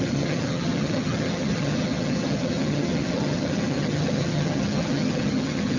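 Steady hum and hiss of an electric fan running.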